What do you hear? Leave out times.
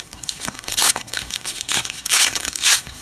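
Hockey card pack's foil wrapper being torn open and crinkled by hand, in irregular crackling bursts.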